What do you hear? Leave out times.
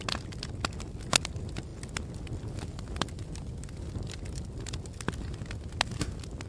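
Wood fire burning in a fireplace: a steady low rumble of flames with irregular crackles and sharp pops from the burning logs.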